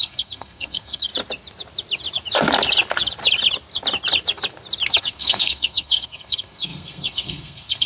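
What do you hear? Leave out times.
A group of chicks peeping rapidly and almost without pause, with short bursts of wing flapping and scuffling among them.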